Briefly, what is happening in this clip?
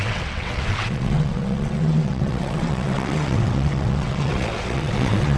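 Suzuki four-stroke outboard motor running under way: a steady low drone, with water rushing past the hull and wind buffeting the microphone.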